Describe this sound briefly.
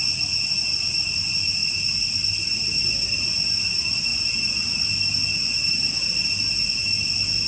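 Steady insect chorus: a constant, unbroken high-pitched drone sounding at several pitches at once.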